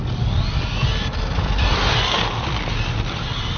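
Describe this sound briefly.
Small electric RC car driving on asphalt: its motor's high whine rises and falls with the throttle.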